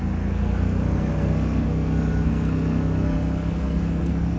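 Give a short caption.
Car engine running under way.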